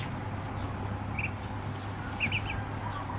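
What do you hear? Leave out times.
Duckling peeping.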